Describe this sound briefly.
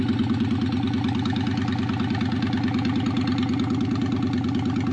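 Honda Shadow Ace's V-twin engine idling steadily soon after a cold start, through Vance & Hines Cruzer pipes with the baffles taken out, giving an open, unbaffled exhaust note.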